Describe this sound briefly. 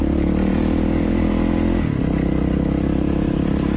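Yamaha WR450F dirt bike's single-cylinder four-stroke engine running as the bike rides along a dirt track, heard from on the bike.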